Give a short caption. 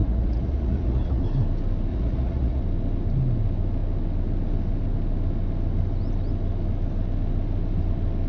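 Steady low hum of road traffic under a bridge.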